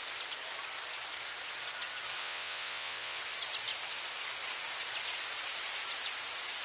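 Insects chirping: a steady high-pitched drone with a second, lower chirp repeating about twice a second.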